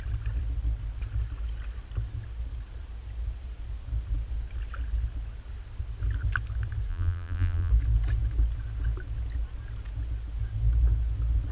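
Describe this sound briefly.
Lake water sloshing and gurgling against a waterproof camera held at the surface beside a paddling dog, over a steady low rumble.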